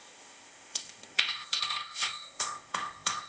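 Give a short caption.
Hand hammer forging red-hot steel on an anvil: a few scattered blows.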